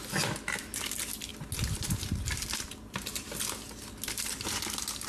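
Plastic wrappers of long Laffy Taffy Rope candies crinkling as the packs are picked up and handled, in quick irregular rustles.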